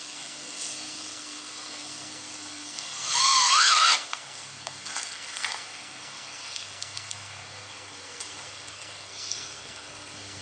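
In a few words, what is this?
drill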